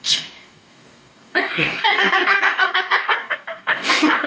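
A man and a woman laughing hard. A brief breathy sound at the start, then after a short pause a long run of rhythmic ha-ha laughter begins about one and a half seconds in.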